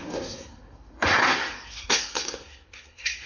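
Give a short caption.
BC Racing coilover strut and its steel parts clanking and ringing as they are handled on the workbench.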